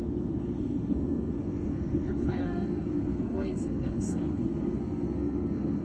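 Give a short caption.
Steady low drone and hum inside a jet airliner's cabin while the plane stands on the ground being de-iced.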